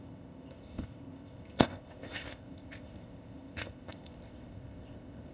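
A few short sharp clicks and taps close to the microphone, the loudest about one and a half seconds in, over faint room noise.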